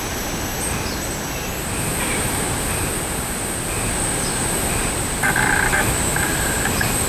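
Cicadas singing in the trees: a steady, thin high-pitched drone that steps slightly higher about one and a half seconds in. About five and a half seconds in, a short cluster of louder, harsher calls cuts across it, with a couple of fainter ones after.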